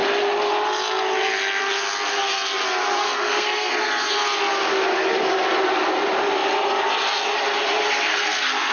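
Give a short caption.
Several super truck race engines running hard together on the track, their pitch rising and falling as the trucks accelerate, lift and pass.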